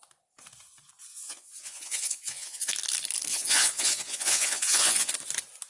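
A Topps Gallery baseball card pack's wrapper being torn open and crinkled. The crackling builds after about a second and a half, is loudest in the middle, and stops just before the end.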